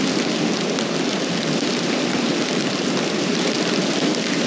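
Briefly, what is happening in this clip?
Snowstorm ambience on a walk: a steady crackling hiss of falling snow and steps through it.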